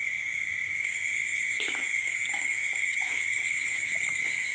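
Steady chorus of chirping insects, a continuous high trill, with a few light clicks and knocks from about one and a half seconds in.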